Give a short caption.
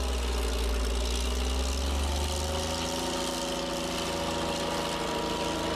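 Wheel loader's diesel engine working under load while clearing deep snow.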